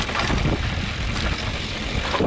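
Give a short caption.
Wind buffeting the microphone of a camera carried by a moving rider, a constant low rumble, with frequent knocks and rattles from riding over rough trail.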